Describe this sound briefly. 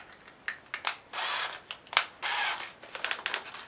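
Hands handling metal screws and a cordless drill at a workbench: scattered light clicks, taps and short rattles.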